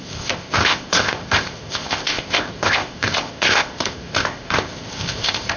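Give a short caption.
A deck of oracle cards being shuffled by hand.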